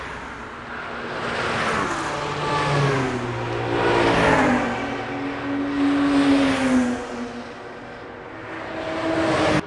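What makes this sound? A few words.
car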